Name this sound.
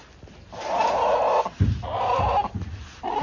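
chicken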